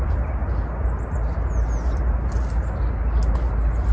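Small birds chirping faintly now and then over a steady low rumble, with a few faint clicks.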